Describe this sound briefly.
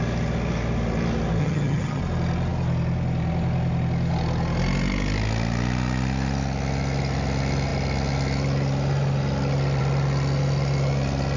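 Fiat 70-66 tractor's four-cylinder diesel engine running steadily, heard from inside the cab.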